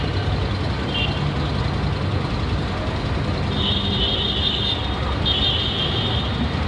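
Motor vehicle engine running steadily, starting after a half-second gap. Two high-pitched tones, each about a second long, come about halfway through.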